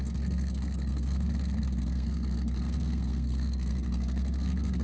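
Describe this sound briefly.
1980 Martini powerboat's 1000 hp inboard engine running steadily at idle, a deep, even engine sound with no revving.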